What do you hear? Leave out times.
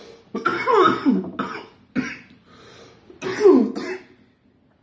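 A man coughing in a harsh fit after a heavy lung hit of vapour, several coughs in a row with throat clearing.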